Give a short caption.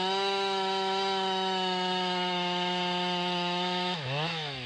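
Two-stroke chainsaw bucking logs.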